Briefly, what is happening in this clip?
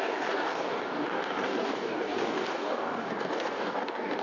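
Many fireworks going off at once: a continuous wash of overlapping bangs and crackling, with many sharp pops on top and no let-up.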